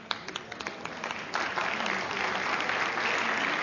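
Audience applauding: a few scattered claps that swell into full, steady applause about one and a half seconds in.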